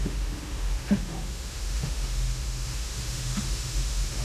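Steady hiss over a low rumble, with a few faint short knocks and voice fragments.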